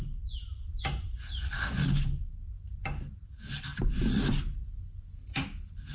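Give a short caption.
Block plane shaving a round wooden staff toward its tapered end, pass after pass.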